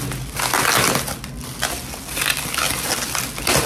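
Plastic bubble wrap crinkling and rustling in the hands as a package is unwrapped, in irregular crackles, loudest about a second in and just before the end.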